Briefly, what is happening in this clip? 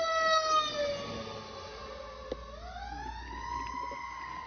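An emergency vehicle's siren wailing.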